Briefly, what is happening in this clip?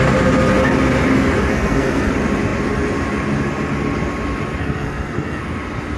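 Class 230 'Ludmilla' diesel locomotive 230 077 passing close under power.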